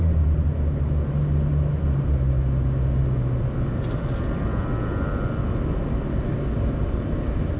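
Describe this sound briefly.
Car engine heard from inside the car, idling low and steady while stopped.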